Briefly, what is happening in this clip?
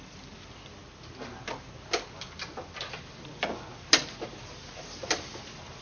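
Sharp clicks and knocks of blitz chess play.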